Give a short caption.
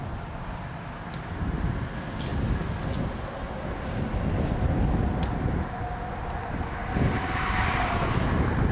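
Cars and trucks on a divided highway passing close by, with wind buffeting the microphone of a moving bicycle.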